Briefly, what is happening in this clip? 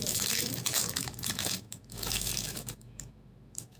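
Foil candy wrapper crinkling and tearing as a chocolate is unwrapped by hand.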